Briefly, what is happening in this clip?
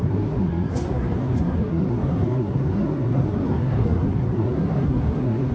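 Steady cabin noise of a Boeing 787-9 airliner in flight: an even low rumble that holds at one level throughout.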